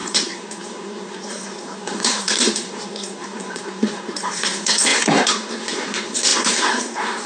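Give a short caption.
Airedale terrier whimpering and yipping in play.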